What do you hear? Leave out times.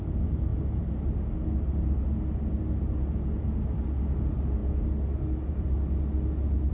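Steady road and engine drone inside a car cabin cruising at expressway speed: a deep low rumble with a faint steady hum above it.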